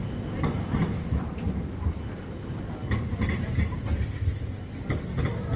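Melbourne tram running by on the street rails: a steady low rumble, with several sharp clacks and knocks scattered through it.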